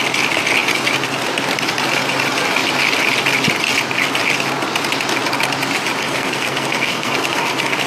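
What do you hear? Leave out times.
A whisk scraping and clicking rapidly and steadily against a mixing bowl as curd and brown sugar are beaten together to dissolve the sugar.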